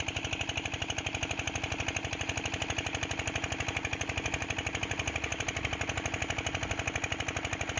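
Small diesel engine of a portable water pump running steadily with a rapid, even beat as it pumps water out of a flooded excavation. The sound cuts off abruptly near the end.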